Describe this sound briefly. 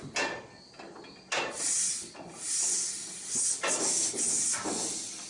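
An early two-cylinder John Deere tractor on spoked steel wheels is being hand-started: scattered clicks and knocks.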